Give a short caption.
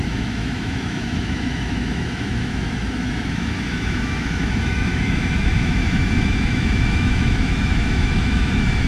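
Mabru SC17C self-contained marine air conditioner running, its blower pushing air out through the supply duct. A steady rush of air with several steady high whines.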